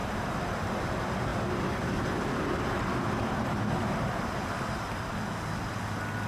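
Steady outdoor background rumble of road traffic, with a low hum joining about halfway through and a single sharp click near the end.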